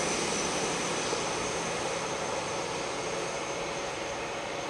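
High Speed Train (InterCity 125) diesel power car running away from the listener, a steady engine noise with a thin high whine that fades gradually as it recedes.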